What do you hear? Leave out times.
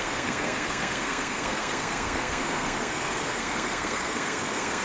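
Steady rushing of flowing and falling water from a waterfall and its stream.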